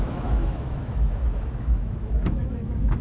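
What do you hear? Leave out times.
Wind buffeting the microphone over the wash of surf on a beach.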